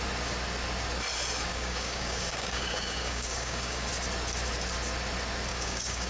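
Pencil drawing on drafting paper, a faint scratching, with a brief rustle about a second in as the architect's scale is shifted on the paper and a few sharp taps near the end. A faint steady hum runs underneath.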